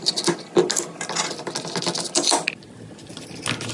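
Knife cutting through set chana dal halwa on a steel plate: faint, irregular scrapes and clicks as the blade meets the plate, with the loudest click about two and a half seconds in.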